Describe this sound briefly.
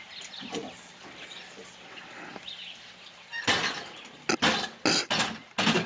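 Birds chirping faintly.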